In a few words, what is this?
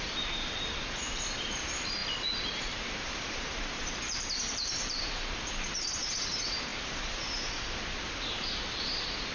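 birds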